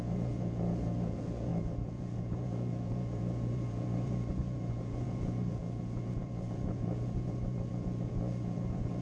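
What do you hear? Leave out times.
Suzuki DF20A four-stroke outboard motor running steadily, driving a small aluminium boat along, with water rushing past the hull.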